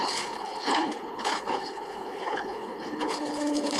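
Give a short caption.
Excavator-mounted stump grapple crushing a tree stump: the wood cracks and splinters in repeated sharp snaps over the running machine.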